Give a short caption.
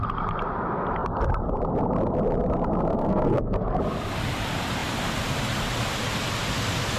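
Waterfall and plunge-pool water heard underwater on a GoPro: a muffled, gurgling rush with the high sounds cut away.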